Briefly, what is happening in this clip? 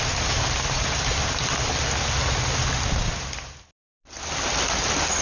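Steady rain falling on a pond and the plants around it, an even hiss of raindrops with scattered small drips.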